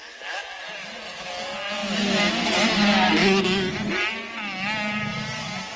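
Motocross bike engines running and revving on the track, their pitch rising and falling, loudest about halfway through.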